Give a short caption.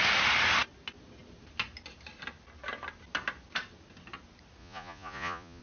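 HO scale model train running on track: a steady whirring hiss of motors and wheels that starts and stops abruptly several times, between which come stretches of irregular clicking and clatter.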